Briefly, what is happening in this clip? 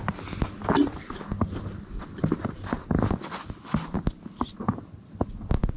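Footsteps crunching on snow and ice, with scattered sharp knocks and scrapes, over a low rumble of wind on the microphone.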